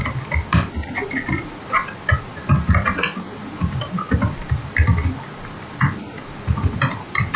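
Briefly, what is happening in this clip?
Computer keyboard keys clicking faintly in irregular runs of keystrokes as code is typed.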